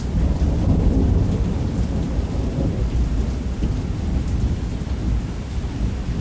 Calot, Azillanet, France - Thunder and rain during summer in South of France
Thunder and rain in south of France during summer, recorded from the balcony of my house.
Recorded by an AB Setup with two B&K 4006 Omni microphones.
On a 633 Sound Devices recorder.
Sound Ref: FR-180812-3